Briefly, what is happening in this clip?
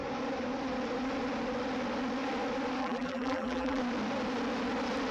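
Toei Oedo Line linear-motor subway train running through a tunnel, heard from inside the car.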